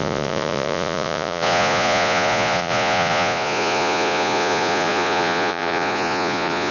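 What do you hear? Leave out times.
Heavy construction machinery running loudly, the sound changing at each cut. It starts as a steady roar.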